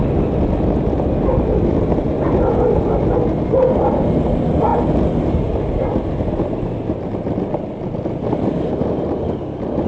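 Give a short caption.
Honda PCX 125 scooter's single-cylinder engine running under way, with road noise from riding.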